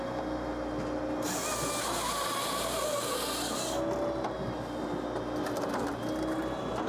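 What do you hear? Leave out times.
Japa 395 firewood processor running off a tractor's PTO: a steady machine drone with whines that shift in pitch.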